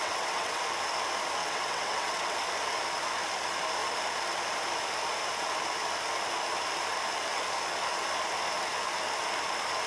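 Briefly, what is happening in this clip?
Film projector running steadily, a continuous mechanical whir.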